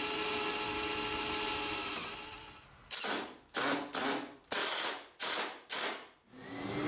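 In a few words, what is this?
power tools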